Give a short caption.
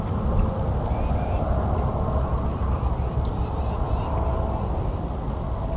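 Wild birds calling outdoors.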